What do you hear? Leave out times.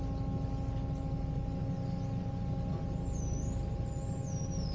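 Narrowboat diesel engine idling steadily, a low rumble with a steady hum over it.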